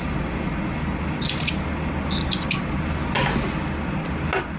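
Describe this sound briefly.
Cloth face mask being handled and pulled through by hand, giving a few short, sharp clicks and taps.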